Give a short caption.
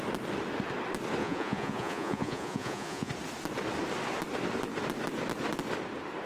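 Consumer firework battery (cake) firing in one continuous volley: a dense run of sharp reports and bursting stars over a steady rush of noise, starting abruptly.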